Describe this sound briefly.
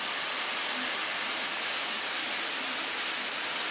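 Dolphin commercial conveyor dishwasher running, its wash jets spraying water through the chamber: a loud, steady hiss.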